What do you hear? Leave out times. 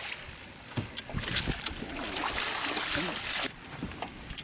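Hooked channel catfish being brought to the boat and lifted aboard.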